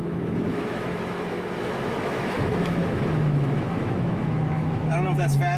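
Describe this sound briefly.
Turbocharged 2002 Hyundai Tiburon's 2.0-litre four-cylinder engine working hard on a track lap, heard from inside the cabin.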